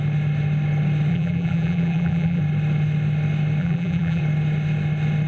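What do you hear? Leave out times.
Motorcycle engine running steadily at cruising speed, with a constant rushing noise over it.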